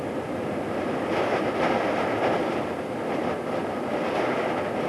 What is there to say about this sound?
Sound effects > Objects / House appliances
gusts on roof window
Gusts of wind on roof window, close up.